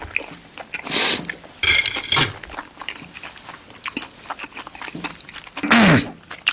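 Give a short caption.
Chopsticks tapping and scraping against a ceramic plate in quick, irregular clicks, gathering up the last noodles.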